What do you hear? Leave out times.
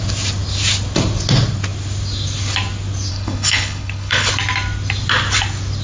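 Hands kneading and shaping bread dough on a countertop: soft rubbing and light pats.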